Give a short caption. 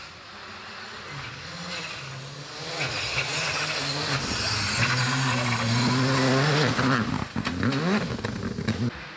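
Rally cars at full throttle on a gravel stage, their engines revving up and dropping back again and again as they change gear and slide through the bends.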